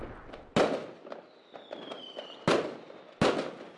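Fireworks going off: three sharp bangs, about a second in and twice near the end, with scattered crackling between them and a thin whistle falling slightly in pitch in the middle.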